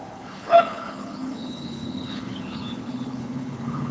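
Two short, high animal yelps: one at the start and a sharper, louder one about a second in. A washing machine runs with a steady low hum underneath.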